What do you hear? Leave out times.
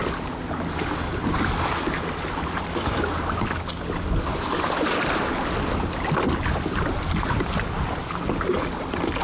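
Wind buffeting the microphone of a GoPro on an ocean kayak, a continuous low rumble, with sea water splashing and sloshing against the hull.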